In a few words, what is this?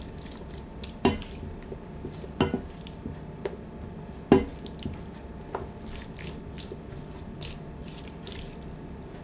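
bread knife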